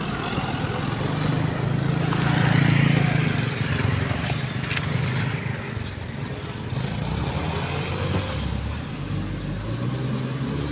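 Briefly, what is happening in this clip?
Diesel engines of heavily loaded trucks running under load as they crawl past one after another.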